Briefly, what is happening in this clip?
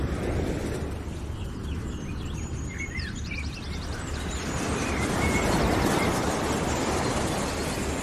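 Outdoor nature ambience.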